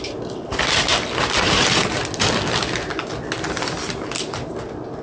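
Crinkling and rustling of bags of craft supplies being rummaged through and items pulled out, in uneven bursts with a few light clicks.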